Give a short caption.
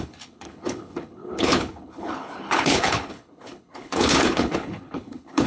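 Hard plastic knocks, bumps and scraping as a small Epson all-in-one printer is handled and set on the glass of a larger multifunction copier, in irregular bursts with short pauses.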